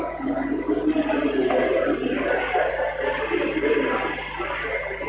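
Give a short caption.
Indistinct background chatter of several voices mixed with general hall noise, with no single clear speaker.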